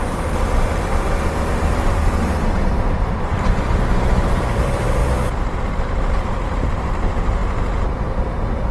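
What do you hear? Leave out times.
Skoda Octavia 1.9 TDI's four-cylinder turbodiesel engine running while the car drives along, mixed with steady tyre and road noise. It is picked up from outside the driver's window. The engine's note drifts slowly lower at times.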